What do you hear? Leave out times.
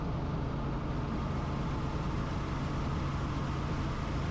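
Helicopter in flight: a steady, loud drone of rotor and engine with a strong low hum.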